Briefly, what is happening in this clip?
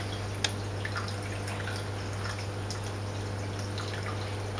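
Water dripping and trickling in a home aquarium, with many small drips scattered throughout over a steady low hum.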